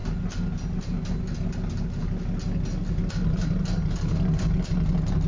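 1963 Ford F100 rat rod's engine idling through its upright exhaust stacks, a steady low running sound.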